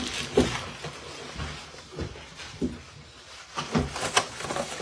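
Scattered light clicks and knocks, about six in a few seconds, from plastic food wrap and tableware being handled at a table.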